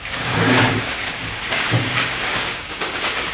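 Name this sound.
plastic wrap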